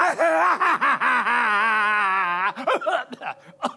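A man's theatrical mad-scientist cackle: a loud, quavering laugh in quick pulses, held for about two and a half seconds before breaking off.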